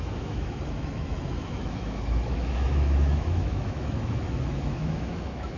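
City road traffic: a steady rumble of vehicles passing, with one engine note rising in pitch about four and a half seconds in.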